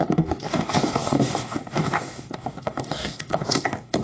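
Scissors cutting the ties that hold a plastic toy figure in its cardboard box, with irregular clicks and scrapes of the plastic and packaging.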